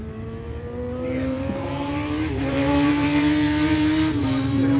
Silverstone Circuit, Towcester, United Kingdom - British Superbikes 2000 ... practice
British Superbikes 2000 ... pratice ... one point stereo mic to minidisk ...
2 July 2000